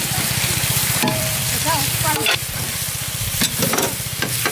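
Spiced oil and onions sizzling in a large steel cooking pan while a long-handled metal ladle stirs them, with several sharp scrapes of the ladle against the pan, over a low steady hum.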